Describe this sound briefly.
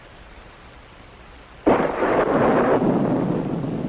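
Thunder and rain from a 1940s film soundtrack. Four sudden thunderclaps.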